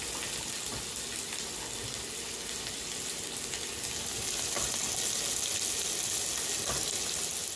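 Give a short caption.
Chopped onion and garlic sizzling in hot oil in a frying pan, a steady hiss with a few light clicks.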